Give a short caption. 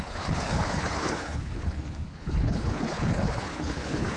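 Small waves breaking and washing up a shingle beach.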